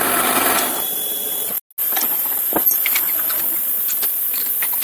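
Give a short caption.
Milling machine spindle running with a fine engraving bit cutting copper-clad circuit board: a steady machine sound with several held tones.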